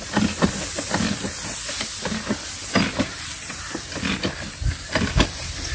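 Manual knapsack sprayer in use: irregular knocks and creaks, roughly one to two a second, from the hand-pumped sprayer over a steady hiss of spray from the nozzle.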